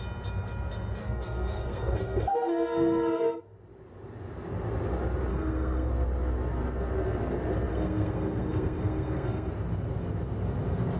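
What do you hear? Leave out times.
A grade crossing bell rings steadily as a Metro-North M4/M2 electric multiple-unit train approaches.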